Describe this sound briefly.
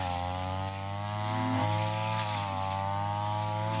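Ryu backpack brush cutter's engine running at high speed while cutting tall, thick grass.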